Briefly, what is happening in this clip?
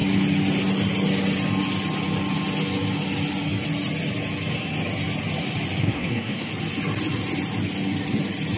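Facial tissue production line machinery running: a steady mechanical hum with a few held tones over a constant hiss, from the line's motors and conveyors.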